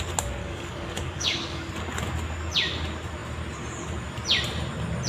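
A bird repeating a short call that drops sharply in pitch, four times, each call a fraction of a second long and about one to one and a half seconds apart, over a steady background hiss.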